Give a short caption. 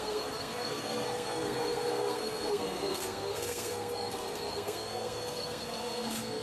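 Bissell upright vacuum cleaner running over a rug, a steady motor whine whose pitch wavers slightly as the head is pushed back and forth.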